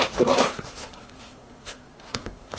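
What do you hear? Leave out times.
Crusty ciabatta rolls being cut open and handled on a wooden chopping board: dry crackly crust scraping and rubbing on wood in about five short bursts.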